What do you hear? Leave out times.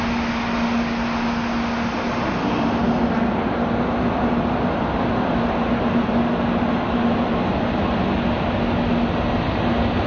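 N700 series Shinkansen train running along the tracks, with a steady low hum.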